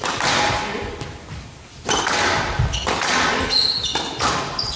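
Squash rally: a string of sharp hits as rackets strike the ball and the ball smacks off the court walls, with rubber-soled shoes squeaking on the court floor, echoing in a large hall.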